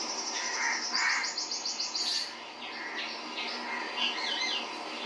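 Birds chirping, with a rapid high trill about one and a half seconds in.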